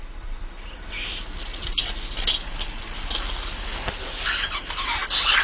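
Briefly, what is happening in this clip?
A car tyre slowly squashes a rubber squeeze toy full of yellow liquid, which squirts out in a run of hissing spurts and spatters onto the asphalt.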